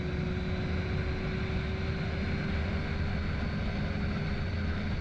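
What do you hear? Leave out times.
A Yamaha FZ6 motorcycle's inline-four engine running at highway speed, under heavy wind rush on the microphone.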